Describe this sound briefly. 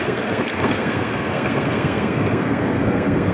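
Steady road and wind noise from a vehicle moving at speed.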